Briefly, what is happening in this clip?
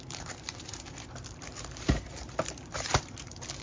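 Packaging being handled and unwrapped: plastic wrap and paper rustling and crinkling, with many sharp taps and clicks.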